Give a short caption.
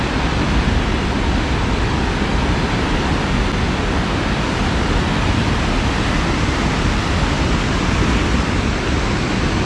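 Steady rushing of the Big Almaty River's water flowing fast down its concrete channel and over small weir drops.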